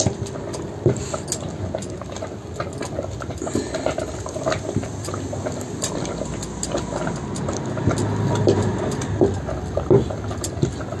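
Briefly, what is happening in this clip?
A ladle stirring and scraping thick sarson da saag (mustard greens) in a metal pot.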